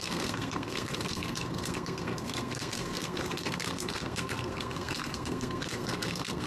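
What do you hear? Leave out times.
A small plastic parts packet crinkling as it is opened and picked apart by hand, a continuous run of sharp crackles.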